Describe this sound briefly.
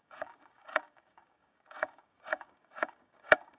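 Kitchen knife chopping a carrot on a wooden cutting board.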